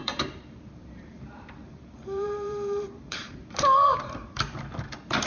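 Plastic Lego bricks of a Lego City Prison Island tower clicking and knocking as a hand works them: a few sharp clicks about half a second in and again near the end. A steady hummed tone near the middle and a short voiced exclamation just after it, the loudest moment.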